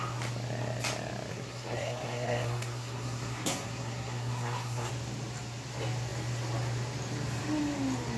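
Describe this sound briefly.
Loose plastic LEGO Technic pieces clicking and rattling as they are sorted by hand on a wooden table, a few sharp clicks standing out. Under it runs a steady low hum from a kitchen appliance, with faint voices in the background.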